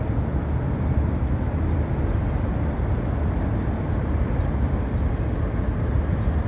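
Steady outdoor city ambience: a low rumble of distant traffic with an even hiss over it and no single sound standing out.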